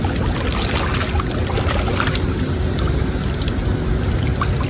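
Rhine river water trickling and washing at the bank, a steady gentle wash with small scattered drips and splashes. A faint steady hum comes in about a second in.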